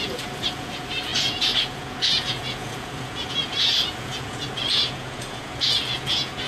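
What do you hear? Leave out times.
A flock of small caged finches chirping, with many short, high calls coming in quick clusters throughout. A steady faint hum runs underneath.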